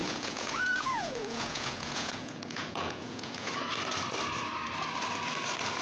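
Plastic courier mailer crinkling and rustling as it is snipped with scissors and pulled open by hand, with a couple of sharp clicks. A cat meows once about half a second in, a call that rises, holds and slides down.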